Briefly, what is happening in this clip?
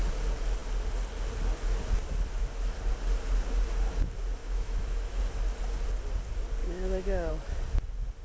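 Wind blowing over the microphone high above the open sea, a steady low rumble and rushing.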